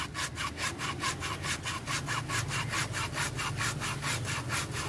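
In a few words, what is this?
hand saw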